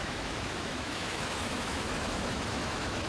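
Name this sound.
surf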